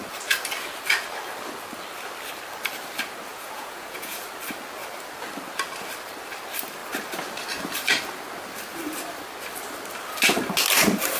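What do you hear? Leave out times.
Small hand tools and paper being worked on an old subwoofer driver as it is taken apart: scattered clicks and light taps of metal on the cast frame.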